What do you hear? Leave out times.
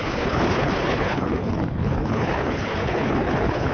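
Loud, steady wind rush on a camera mounted outside on the wing strut of an Ikarus C42 microlight in flight, with the engine and propeller running underneath.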